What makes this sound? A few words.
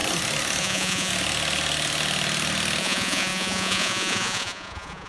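power tool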